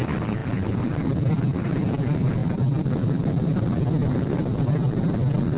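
Loud, steady low rumble of a nuclear explosion's mushroom cloud, with no distinct blasts or breaks.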